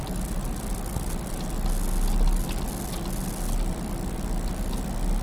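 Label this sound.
room tone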